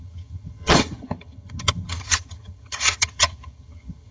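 A single rifle shot from a Mosin-Nagant 91/30 fitted with a Howling Raven muzzle brake, about a second in, followed by a run of smaller sharp clicks and clacks over the next two and a half seconds.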